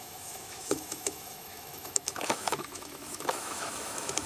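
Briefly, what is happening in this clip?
Scattered soft clicks and rustles as a Pamphobeteus tarantula drags a mouse under its hide through loose coconut-fibre substrate.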